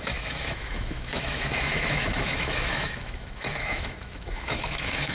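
Razor MX350 electric dirt bike's motor whirring as it rolls slowly over a dirt trail, swelling louder about two seconds in, with scattered sharp clicks and snaps.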